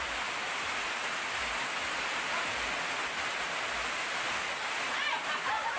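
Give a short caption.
Heavy rain falling steadily on tarpaulins held overhead, a loud continuous rushing hiss.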